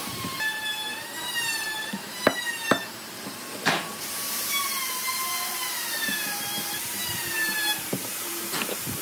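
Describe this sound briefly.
A high motor whine that wavers up and down in pitch over a steady hiss.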